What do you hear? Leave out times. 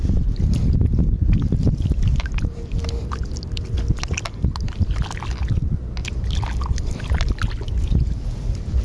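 Hands digging and sloshing through wet mud and shallow seawater on a tidal mudflat, with scattered small splashes and squelches, over a steady low wind rumble on the microphone.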